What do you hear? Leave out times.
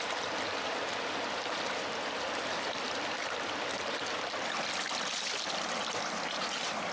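Mountain river running fast over a stony bed: a steady rush of water.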